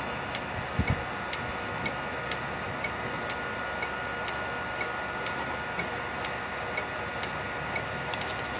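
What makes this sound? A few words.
electric spark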